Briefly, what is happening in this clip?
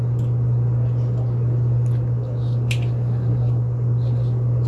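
Small clicks and rustles of hands working monofilament fishing line, hooks and cut plastic straw pieces, over a steady low hum.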